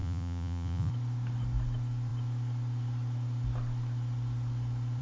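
A steady low hum, with two soft low thumps, one about one and a half seconds in and one just under three and a half seconds in.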